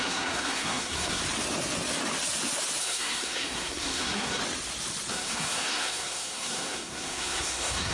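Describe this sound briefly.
A snowboard sliding and scraping over snow, with wind buffeting the microphone.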